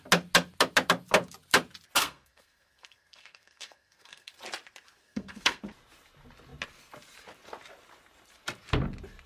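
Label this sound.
hammer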